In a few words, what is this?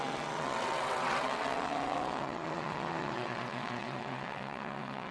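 race car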